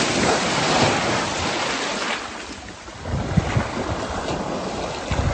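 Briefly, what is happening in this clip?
Heavy water splashing and churning from an African elephant plunging and surging through the river close by.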